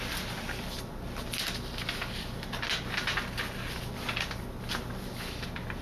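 Paper pages and inserts of a handmade junk journal being turned and handled: soft paper rustling with several short, sharp crinkles and flaps.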